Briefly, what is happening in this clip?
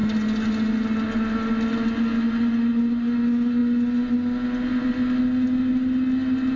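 Inside the cabin, a Citroën C2 R2 Max rally car's four-cylinder engine pulls hard at high revs.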